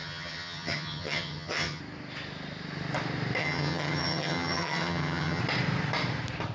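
Hammer striking steel parts: about a dozen sharp metallic knocks, some with a brief ring, over a low steady engine hum that grows louder about two and a half seconds in.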